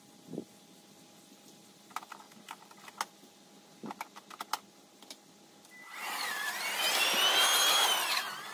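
Several sharp clicks as the electric lawn mower is handled and set up, then its motor starts about five and a half seconds in with a whine that rises in pitch and sags again as the mower is pushed into the grass.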